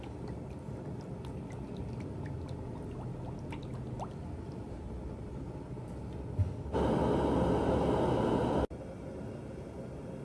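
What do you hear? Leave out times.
Fish frying in oil.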